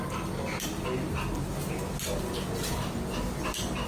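Metal spoons scooping ginger-garlic paste and lightly tapping against a ceramic bowl and a stainless steel bowl: a few faint clinks about a second in, around two seconds and near the end, over a low steady hum.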